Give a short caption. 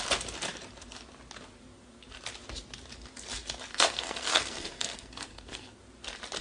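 Foil wrappers of Panini Prizm baseball card packs being torn open and crinkled in the hands: crackly rustling in several bursts, with short lulls between them.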